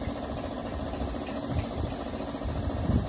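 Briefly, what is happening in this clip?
A motor runs steadily with scattered low thumps.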